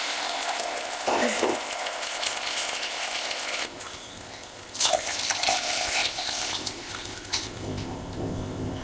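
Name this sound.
liquid pouring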